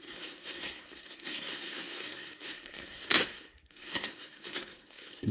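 Clear plastic bag around a new pair of jeans crinkling as it is handled and pulled open, with a sharp crackle a little past halfway and a low thump near the end.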